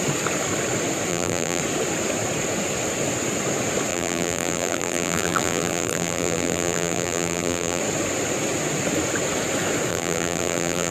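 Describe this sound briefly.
Steady rushing of a shallow trout river flowing over rocks and riffles.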